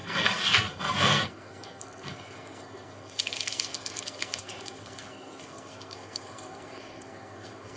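Crisp grilled tortilla rustling and crackling under hands as a cheese quesadilla is pressed and torn apart, with two louder scraping rubs about half a second in, then faint crackles.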